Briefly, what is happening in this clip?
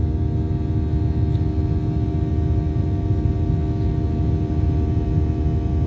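Jet airliner cabin noise during the climb after take-off: the Boeing 737-800's CFM56 turbofan engines droning steadily, a deep rumble under a set of steady whining tones.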